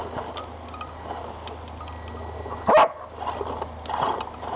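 A dog barks once, sharply, about three seconds in, over a steady low hum and scattered light clicks.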